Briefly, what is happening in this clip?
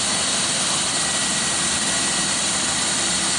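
Ninja kitchen-system blender motor running loud and steady at its highest speed, a constant whine over a broad hum, as it blends thick hummus while oil is drizzled in.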